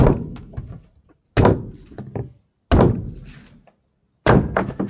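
Machete chopping into a green coconut on a wooden block: four heavy thunks about a second and a half apart, each followed by a few lighter knocks.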